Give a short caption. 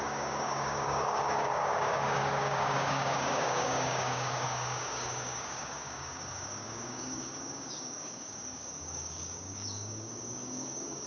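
Steady high-pitched insect trill, typical of a cricket, going on without a break.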